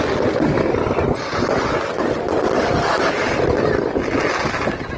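Aerial fireworks bursting: a quick, irregular run of sharp bangs and crackles over a continuous background din.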